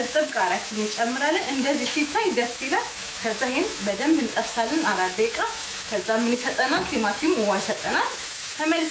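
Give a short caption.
Wooden spatula stirring diced tomatoes, onions and chilli through hot oil in a non-stick frying pan: the vegetables sizzle while the spatula scrapes across the pan in repeated squeaky strokes.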